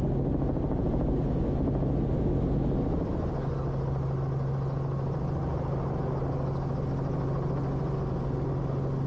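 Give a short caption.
Helicopter engine and rotor heard from inside the cabin.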